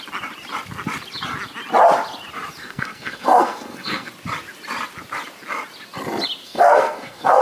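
A pit bull barking: four short barks, spaced out, with the last two close together near the end.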